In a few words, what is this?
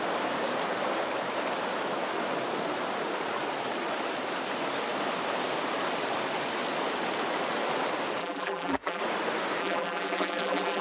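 river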